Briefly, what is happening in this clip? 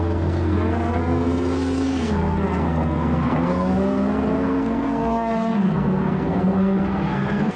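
Toyota AE86's dry-sump 4A-G four-cylinder engine running during break-in, heard from inside the car, its pitch repeatedly rising and falling as the revs change.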